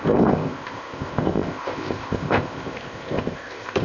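Irregular knocks and rustles: handling noise from a hand-held camera being moved about inside a car with its doors open.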